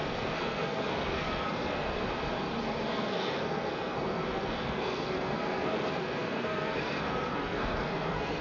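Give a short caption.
Boeing 767-300's twin turbofan engines running at low taxi thrust.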